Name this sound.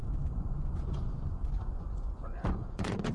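car crash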